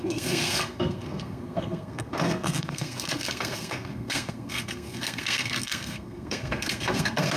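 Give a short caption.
Foil-lined metal baking tray being handled and slid onto the wire rack of a countertop air fryer oven: aluminium foil crinkling.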